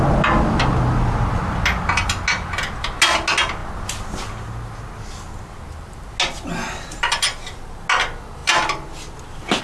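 Hand tools and steel bolts clinking and clanking against a steel cross member as its bolts are fitted and tightened: irregular sharp metallic knocks, the loudest about three seconds in.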